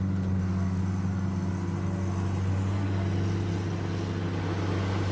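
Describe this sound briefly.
Caterpillar 336D L ME excavator's diesel engine running steadily under working load while the machine digs and swings.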